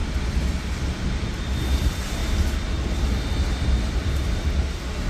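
Steady low rumble and drone of a Bombardier MultiLevel commuter train in motion, heard from inside the coach, with a faint thin high whine in the middle.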